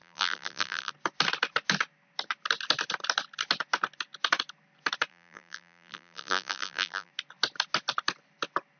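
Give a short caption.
Typing on a computer keyboard in two runs of rapid keystrokes.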